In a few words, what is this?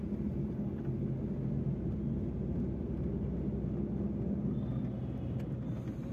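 vehicle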